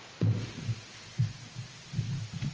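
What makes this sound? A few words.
thumps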